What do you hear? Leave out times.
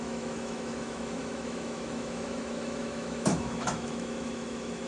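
Steady hum of the powered-up Sunfirm CHT 5680 CNC lathe standing idle.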